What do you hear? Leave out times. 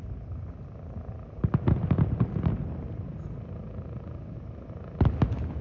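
Aerial firework shells bursting in volleys.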